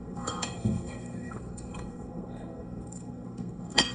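Metal spoon clinking against a glass mixing bowl: a few soft knocks about half a second in, then a sharp clink near the end as the spoon goes back into the bowl. Quiet chewing between.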